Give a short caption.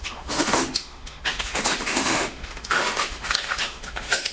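Noodles being slurped from bowls of soup, in several short noisy bursts, with chopsticks clicking against metal bowls in between.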